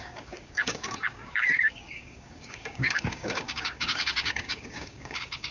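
Red-vented bulbul: a short chirping call about one and a half seconds in, the loudest sound, with scattered clicks and a quick run of scratchy clicks after four seconds as the bird moves on the corrugated roof sheet.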